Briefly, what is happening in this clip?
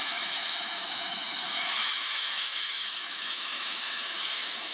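Steam locomotive 70000 Britannia, a BR Standard Class 7 Pacific, standing and venting steam with a loud continuous hiss.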